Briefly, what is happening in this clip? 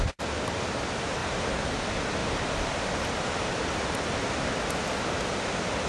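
Steady rush of the Coginchaug River in flood, swollen with snowmelt and heavy rain, its fast brown water pouring over rapids.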